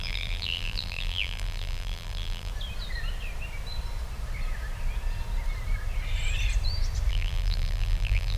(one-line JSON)
{"title": "Berlin, Buch, Mittelbruch / Torfstich - wetland, nature reserve", "date": "2020-06-18 20:00:00", "description": "20:00 Berlin, Buch, Mittelbruch / Torfstich 1", "latitude": "52.65", "longitude": "13.50", "altitude": "55", "timezone": "Europe/Berlin"}